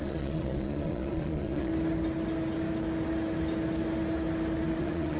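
Haas ST20Y CNC lathe running with its spindle turning a steel pipe in the chuck: a steady machine hum with one constant tone.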